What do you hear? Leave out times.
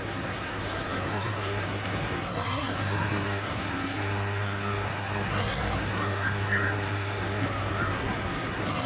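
Birdsong.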